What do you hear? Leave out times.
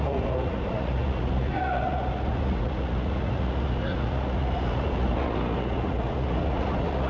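Heavy machinery runs with a steady low drone as the tanker loads oily water, most likely the truck's engine driving the loading pump.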